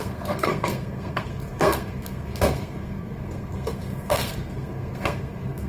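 Fingernails picking and prying at the tucked flap of a paperboard box, making about half a dozen short, scratchy scrapes and clicks. The loudest comes about one and a half seconds in.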